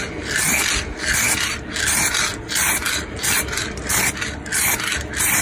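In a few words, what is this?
spray paint can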